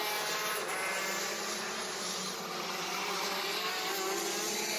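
Several racing go-kart engines running on the track at once, their high-pitched tones overlapping. The sound eases off a little around the middle and swells again near the end.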